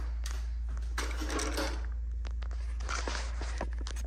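Scattered light clicks, knocks and rustles of handling over a steady low hum.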